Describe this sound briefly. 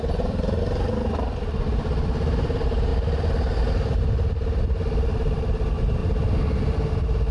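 Honda CBR500R's parallel-twin engine running at low speed in stop-and-go traffic, heard from the rider's seat.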